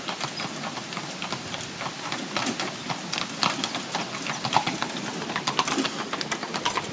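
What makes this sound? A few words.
horse hooves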